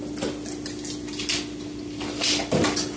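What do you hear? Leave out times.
A dog's claws and paws clicking and tapping on a wooden floor as it gets up and moves about: scattered sharp clicks.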